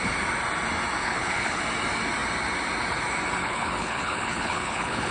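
Handheld electric heat gun running steadily, its fan blowing a constant hiss of hot air onto a headlight's lens seam to soften it for reassembly.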